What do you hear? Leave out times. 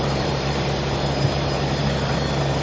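Helicopter engine and rotor running steadily close by: a constant drone with a faint high whine above it.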